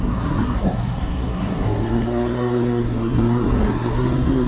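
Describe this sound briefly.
Two petrol string trimmers cutting grass, their engines running loud, the pitch dipping and rising again and again as they work.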